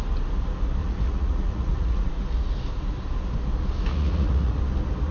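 Steady low rumble of a car driving at road speed, heard inside the cabin: engine and tyre noise.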